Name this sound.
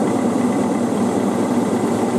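vacuum pump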